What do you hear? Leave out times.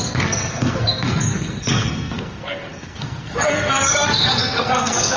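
Live basketball play in a gymnasium: the ball bouncing on the hardwood floor, with players' indistinct shouts and calls echoing in the hall.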